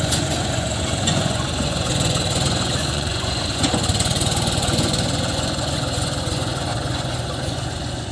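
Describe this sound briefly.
Farm tractor diesel engines running steadily while a tractor hauls a trolley loaded with soil through mud.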